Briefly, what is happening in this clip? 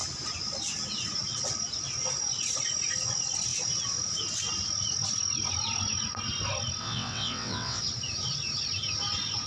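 Kampung chickens clucking now and then with other birds calling, over a steady high-pitched hum. Handheld movement adds a low rumble, with two sharp clicks and a brief low rustle later on.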